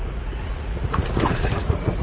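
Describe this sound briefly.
Steady high-pitched drone of insects over a creek.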